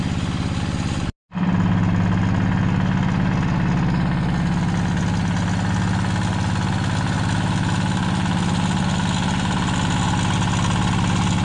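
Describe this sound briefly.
Yanmar two-wheel hand tractor's single-cylinder diesel engine running steadily under load while ploughing a flooded rice paddy.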